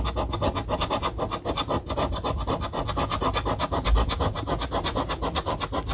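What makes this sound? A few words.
scratch card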